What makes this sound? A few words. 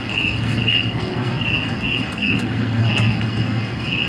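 insect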